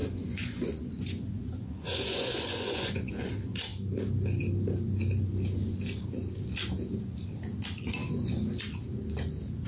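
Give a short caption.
Close-up eating sounds: crunching bites of a raw carrot and a metal spoon clinking and scraping in a bowl of fried noodles.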